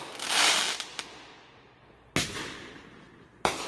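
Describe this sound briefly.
Aerial firework shells bursting.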